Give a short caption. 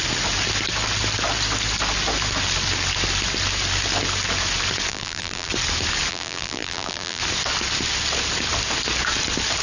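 Steady rain falling, an even hiss with many individual drops tapping at random. A low steady rumble runs underneath.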